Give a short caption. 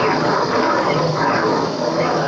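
Night-time insect chorus.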